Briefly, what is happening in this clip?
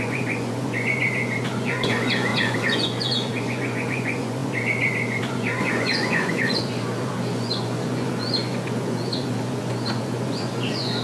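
Small bird chirping, with short rapid trills and quick falling whistle notes on and off, over a faint steady hum.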